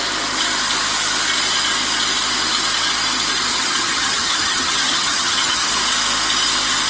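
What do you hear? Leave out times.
Sortimac vibratory bowl feeder running, its bowl of small flat stamped metal parts rattling steadily as they are shaken up the spiral track. The sound is a loud, even, mostly high-pitched metallic rattle that does not change.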